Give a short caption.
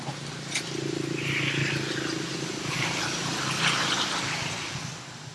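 A motor vehicle passing by.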